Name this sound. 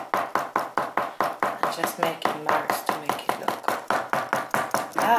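oil pastel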